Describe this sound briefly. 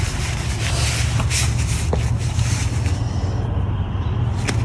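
Close handling noises: a paper shop towel rustling and scraping against a metal oil filter as it is wiped, with a few light clicks, over a steady low rumble.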